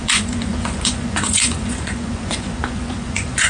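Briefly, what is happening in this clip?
A handful of faint, sharp clicks of wooden chopsticks tapping against a plastic sushi tray and each other while picking the shrimp off a nigiri. They sit over a steady low hum.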